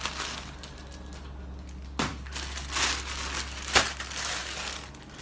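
Thin clear plastic bag crinkling and rustling as it is handled, with two sharp crackles about two and three and a half seconds in, the second the loudest.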